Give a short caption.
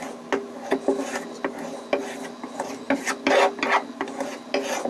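Steak knife blade drawn in quick repeated strokes across a strop loaded with green compound, a dense run of rubbing swipes.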